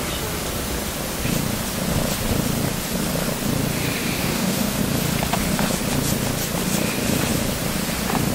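A black-and-white cat purring, a faint steady rumble that starts about one and a half seconds in.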